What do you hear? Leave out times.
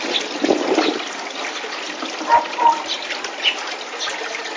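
Koi pond water trickling and splashing steadily, with many small sharp splashes throughout.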